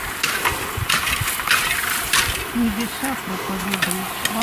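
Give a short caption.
Potatoes being gathered by hand from loose soil, with irregular sharp knocks as they are tossed into a metal bucket. Faint women's voices talk in the background.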